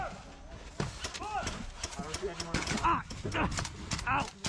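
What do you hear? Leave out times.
Airsoft guns firing as a string of sharp clicks and short bursts, with people shouting over them.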